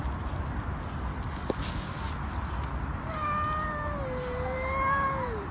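A cat yowling at a rival cat: one long, drawn-out call of nearly three seconds, starting a little over halfway through, holding near one pitch and dropping away at the end.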